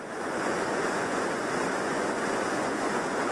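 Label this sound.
river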